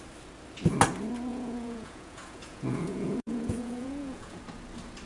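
Cat growling twice, each a long low growl of about a second, with a few sharp knocks around the first. It is the warning growl of an adult cat whose tail a kitten is grabbing and batting.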